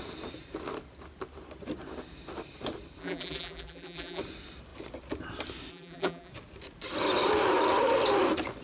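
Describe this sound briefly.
Light clicks and rubbing from handling the RC truck's drivetrain.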